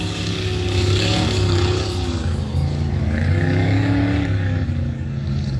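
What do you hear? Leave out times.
Lifted mud-bog truck engines revving as they drive through a mud pit, the pitch rising and falling again and again over a steady low rumble.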